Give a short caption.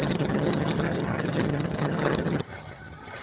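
Skateboard wheels rolling over rough concrete, with occasional sharp clacks of the board.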